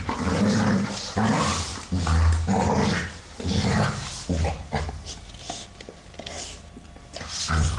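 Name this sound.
dog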